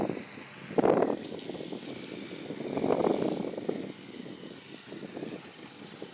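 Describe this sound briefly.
Radio-controlled model cars driving on a concrete slab, their electric motors and tyres rising and falling in several swells as they speed up and slow down.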